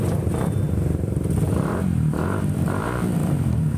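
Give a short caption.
Several motorcycle engines running together and being revved.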